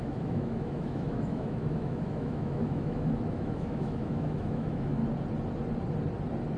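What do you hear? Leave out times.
Steady jet airliner cabin noise at cruise: the constant low rumble of the jet engines and rushing air heard from a window seat.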